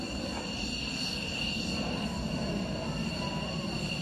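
F-15J's twin Pratt & Whitney F100 turbofan engines whining at taxi idle as the jet rolls by. Several steady high whining tones sit over a low rumble, swelling slightly a second or so in.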